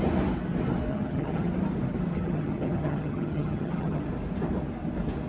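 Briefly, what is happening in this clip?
Passenger-cabin noise of a London Underground S8 Stock Metropolitan line train running at speed: a steady low rumble of wheels on rail with scattered sharp clicks. A faint high tone comes and goes through the first two-thirds.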